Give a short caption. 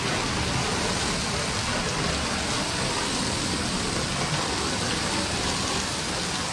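Craftsman 2450 PSI pressure washer running steadily, its water spray hissing against the side panels of a box truck while the panels are rinsed down.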